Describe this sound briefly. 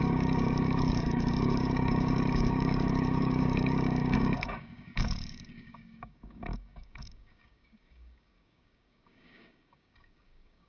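Triumph Street Triple's three-cylinder engine running.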